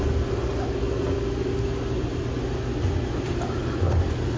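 Steady low hum with a faint held tone, and a soft low thump about four seconds in.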